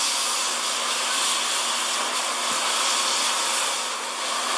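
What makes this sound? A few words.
hand dryer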